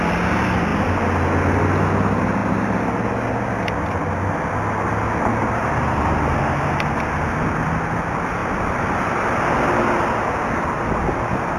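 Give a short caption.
Road traffic on a busy street: a nearby vehicle's engine running and picking up speed.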